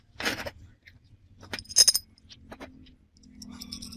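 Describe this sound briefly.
Small steel hardware being handled and fitted together: bolts, nuts, washers and small ball bearings clinking and tapping against each other and a steel bar.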